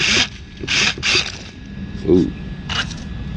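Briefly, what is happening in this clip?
Radio-controlled Vaterra Twin Hammers rock racer crawling over bricks and a log: a long run of irregular sharp clacks, knocks and scrapes as its tires and chassis work against the brick and bark, over a faint steady whine from its brushless motor and gears.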